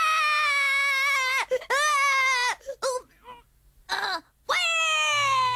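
A young boy's voice wailing loudly in three long cries that fall in pitch, with a few short sobs between them: a put-on crying fit, faked to get his way.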